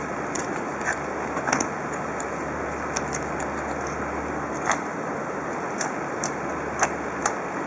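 Brass lock cylinder being worked by hand out of a steel padlock body: about a dozen small, irregular metal clicks and ticks over a faint hiss.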